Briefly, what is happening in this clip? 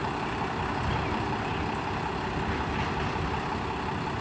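Cummins ISB 5.9-litre inline-six diesel engine of a Freightliner FL70 digger derrick truck running steadily while its Altec hydraulic boom is worked.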